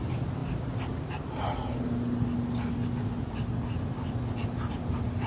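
Small dog sounds during rough play between a Yorkshire terrier and a husky: scattered short, faint sounds, with one louder one about one and a half seconds in. A steady low hum runs underneath.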